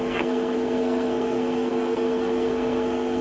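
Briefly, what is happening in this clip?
Steady electrical hum of several fixed tones over a hiss on the broadcast audio line.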